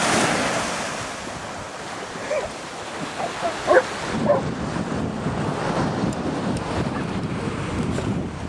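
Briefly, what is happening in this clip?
Ocean surf washing steadily, with wind on the microphone.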